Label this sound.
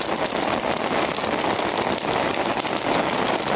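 rain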